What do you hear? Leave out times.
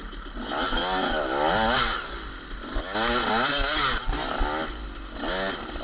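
Enduro dirt bike engine, heard from the rider's own bike, revving up and down over and over as it rides over rough ground. Clatter and a few sharp knocks come from the bike hitting bumps, over a steady low rumble.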